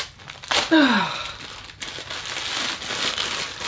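Thin clear plastic bag crinkling as it is pulled open and handled. About a second in there is a short voice sound that falls in pitch.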